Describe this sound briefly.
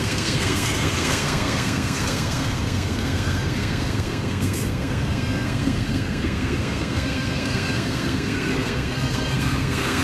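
Double-stack intermodal well cars rolling past close by.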